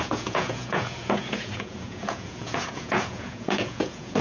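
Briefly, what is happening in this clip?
Plastic bench scraper cutting bread dough against a wooden worktable, with dough pieces set down by hand: irregular short knocks and taps, sometimes several in quick succession.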